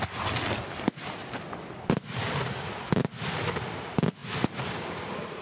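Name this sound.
fireworks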